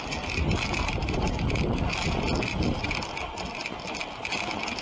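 Dog sled moving over snow: the runners scraping and hissing along the trail, with frequent small clicks and rattles from the sled as it rides the bumps.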